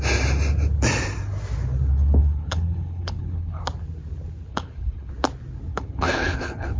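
Close-up soft rustling of a hand stroking a greyhound's fur, with a steady low rumble and about eight light, sharp clicks scattered through.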